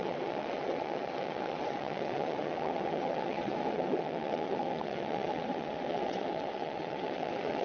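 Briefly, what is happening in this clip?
River current flowing steadily past, a constant wash of moving water.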